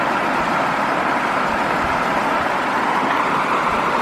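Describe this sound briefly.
Steady rush of river water pouring over a low stone weir.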